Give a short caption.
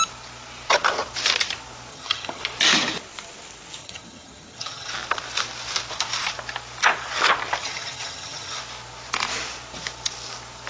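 Cricut EasyPress heat press giving one short beep as its timer runs out. After it come scattered rustles and crinkles of the paper cover sheet and the clear iron-on carrier sheet being handled and peeled back.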